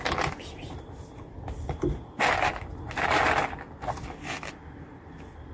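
Dry cat kibble sliding and rattling in a clear plastic tub as the tub is tilted, in a few short bursts, the loudest about two and three seconds in.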